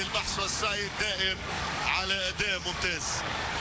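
A football TV commentator talking over the match, with a steady low background noise underneath.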